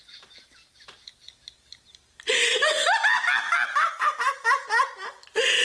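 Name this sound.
laughter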